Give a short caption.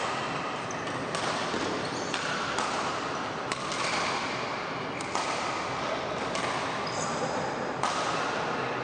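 Badminton rally.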